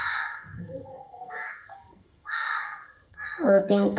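A bird calling outside: about four harsh calls, each under a second, with short gaps between them.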